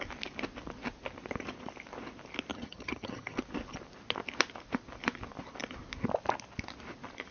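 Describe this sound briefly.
Close-miked chewing of a mouthful of strawberry and cream cake.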